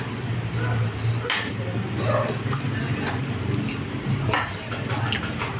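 Close-up eating sounds of a person chewing fried pork chop and rice eaten by hand: wet lip smacks and finger licking, with a few sharp smacking clicks, over a steady low hum.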